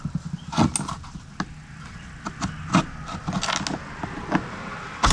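Irregular clicks, taps and knocks of a small-engine carburetor and its parts being handled and worked at by hand, the carburetor stuck together. A sharper knock comes about three seconds in and a louder one near the end.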